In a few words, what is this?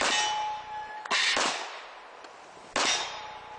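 gunshot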